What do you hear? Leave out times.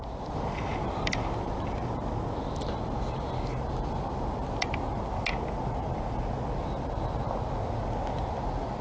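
Handling noise on a body-worn camera: scattered sharp clicks and knocks over a steady low hum.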